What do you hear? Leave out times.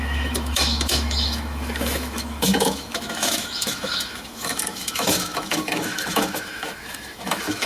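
Scattered clicks, knocks and rattles of hands handling an aluminium transmission oil cooler and its metal line fittings at a car's front end, with birds chirping in the background.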